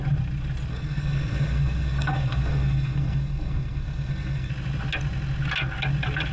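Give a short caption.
Land Rover Defender 90 engine running steadily as the truck drives along a trail, a continuous low drone.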